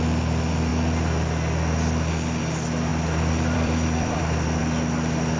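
Cabin drone of an ATR 72's twin turboprop engines and propellers on the approach to landing: a steady hum made of several fixed low tones over a wash of noise.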